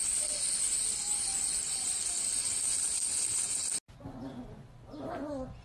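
A steady high hiss that stops abruptly about four seconds in, followed by a few short, wavering mews from a kitten.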